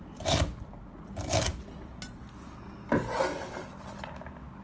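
A cleaver blade scraping cut garlic scape pieces across a wooden cutting board: three short rasping sweeps, the last a little longer.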